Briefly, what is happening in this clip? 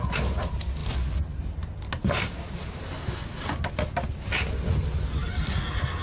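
Horses moving about, their hooves knocking irregularly over a steady low rumble.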